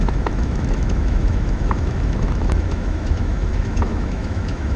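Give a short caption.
Subaru WRX driving slowly along a rough dirt road, heard from inside the cabin: a steady low rumble of tyres and suspension on the uneven surface, with scattered light clicks and ticks.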